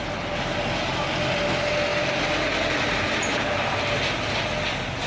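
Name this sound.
traffic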